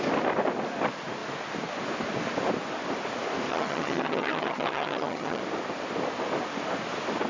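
Strong gusty wind buffeting the microphone in surges, over the wash of choppy surf.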